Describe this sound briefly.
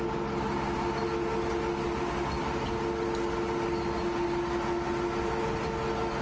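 A 2000 Nova Bus LFS city bus running, heard from inside the cabin: a steady diesel engine and drivetrain drone with several whining tones, one of them pulsing on and off.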